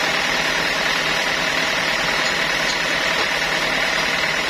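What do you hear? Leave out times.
Band sawmill running steadily, its band blade sawing through a teak log, with a constant machine drone and a faint held whine.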